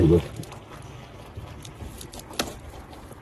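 A short spoken word, then near quiet with faint rustling and a single sharp click of hands handling a cardboard-wrapped parts package.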